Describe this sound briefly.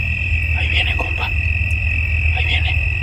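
Crickets trilling steadily, one unbroken high note, over a steady low rumble.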